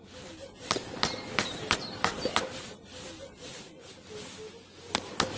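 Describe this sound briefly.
Sharp knocks struck one at a time.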